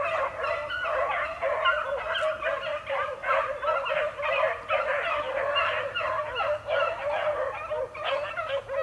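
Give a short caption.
A pack of beagles baying together on a rabbit's trail: many overlapping voices giving tongue without a break, the sign that the hounds are running a rabbit.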